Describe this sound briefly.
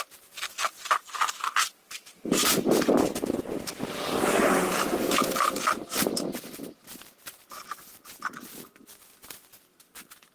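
Small gravel stones clicking and clattering in scattered bursts as gravel is spread by hand from a bucket.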